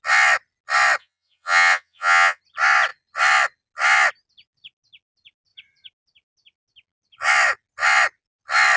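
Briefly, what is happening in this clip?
A crow cawing in short runs.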